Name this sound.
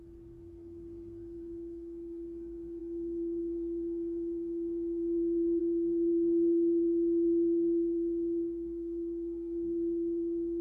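singing bowl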